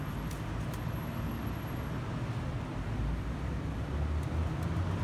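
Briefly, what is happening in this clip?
Road traffic.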